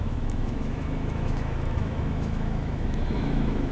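A steady low background rumble, with a few faint, sharp clicks scattered through it.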